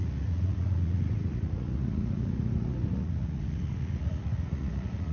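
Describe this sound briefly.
Steady low rumble of motor traffic on a city street.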